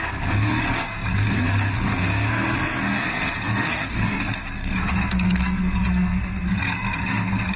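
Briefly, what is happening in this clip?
Formula Offroad buggy's engine heard from the cockpit, revving hard and rising and falling again and again with the throttle as the car climbs and drops over rough terrain, under a steady rush of wind and chassis noise.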